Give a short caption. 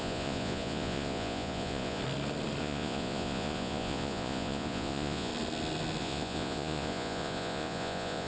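Engine and propeller of a 60% scale RC Piper Cub running in flight, heard from a camera mounted on the plane, with heavy wind rush over the microphone. The engine note wavers.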